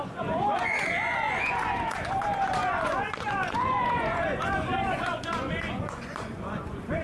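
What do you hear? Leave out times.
Rugby players shouting and calling to each other on the field, several voices at once.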